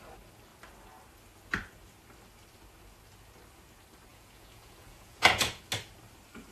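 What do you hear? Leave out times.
Scattered kitchen clicks and knocks.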